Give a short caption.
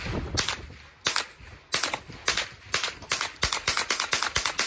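Rifle firing about two dozen shots.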